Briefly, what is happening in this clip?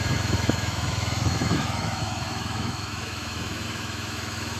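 Automatic scooter's single-cylinder engine running, heard close to the exhaust muffler.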